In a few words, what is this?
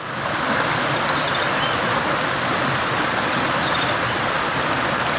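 river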